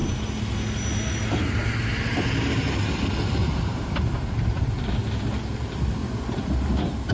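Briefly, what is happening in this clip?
Autocar garbage truck with a McNeilus rear-loader body running its packer: the engine is held at raised revs to drive the hydraulics while the blade sweeps and crushes boxes and bags in the hopper.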